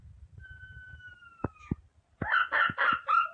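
Newborn baby monkey crying for its mother. First comes one long, thin, whistle-like cry that slides slightly downward, then a quick run of about six loud, shrill cries near the end, with a few sharp clicks among them.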